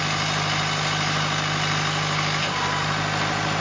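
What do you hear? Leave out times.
Ford 5610 tractor's four-cylinder diesel engine running.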